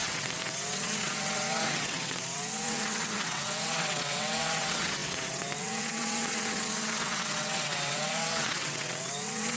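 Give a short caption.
Gas string trimmer running at high speed while cutting dry grass.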